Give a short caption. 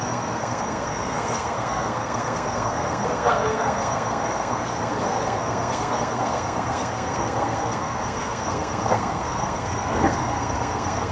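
Night-time outdoor ambience: a steady high-pitched insect-like trill over a low hum.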